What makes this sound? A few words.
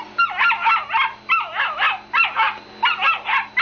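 dog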